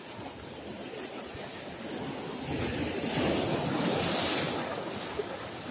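Sea waves breaking and washing around shoreline rocks, with wind on the microphone; a larger wave surges up loudest about two and a half seconds in and subsides after a couple of seconds.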